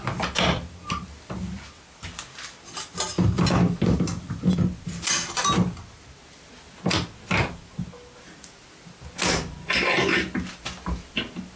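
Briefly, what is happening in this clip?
Copper sheet, a steel jogging jig and a cast-iron bench vice being worked by hand: irregular metal clanks, clicks and short scraping sounds as the sheet is set in the jig and the vice handle is turned to press the jog into the copper.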